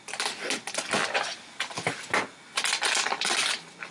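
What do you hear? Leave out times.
Thin clear plastic deli-meat tub being handled.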